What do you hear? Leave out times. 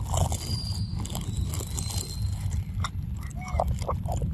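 A macaque biting into and chewing a ripe mango close to the microphone: a run of short, sharp bites and mouth sounds over a steady low rumble.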